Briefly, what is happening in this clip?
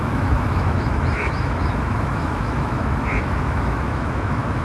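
Stream water flowing steadily, with wind buffeting the microphone.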